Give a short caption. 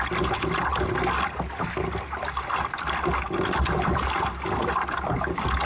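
Water rushing and splashing against a sailboat's hull as it moves under way: a continuous, uneven wash with a low rumble beneath.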